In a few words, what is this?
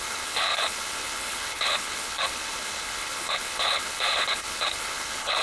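static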